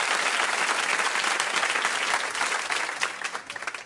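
Applause from many hands clapping, thinning out over the last second or so until it stops.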